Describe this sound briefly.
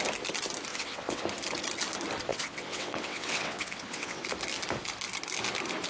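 Handheld sprayer hissing as it mists pet enzyme stain treatment onto carpet, with small crackling clicks throughout.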